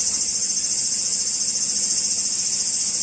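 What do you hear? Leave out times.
Insects singing in a dense chorus: a continuous, steady, high-pitched shrill that never breaks, with a faint low hum beneath.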